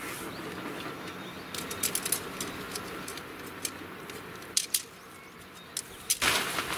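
Tent pole sections being pulled apart and folded, giving light sharp clicks a couple of times, then a loud rustle of tent fabric starting about six and a half seconds in.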